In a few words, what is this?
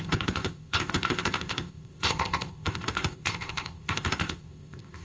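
mechanical keyboard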